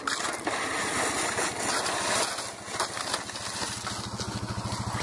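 An engine idling: a steady, evenly pulsing low rumble that grows louder over the second half.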